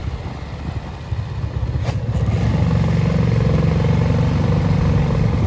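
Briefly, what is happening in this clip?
A vehicle driving along a concrete road.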